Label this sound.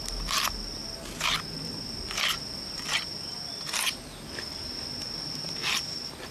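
chewing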